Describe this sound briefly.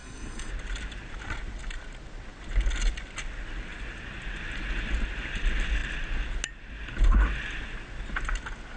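Mountain bike descending a dirt forest singletrack: a steady rattle of tyres, chain and suspension over rough ground, with rumble from wind and bumps on a helmet-mounted camera.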